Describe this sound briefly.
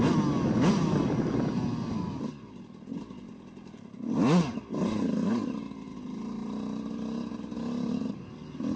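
A 2002 Suzuki RM125 with an Eric Gorr 144 big-bore kit: its single-cylinder two-stroke engine and exhaust, heard from the rider's helmet.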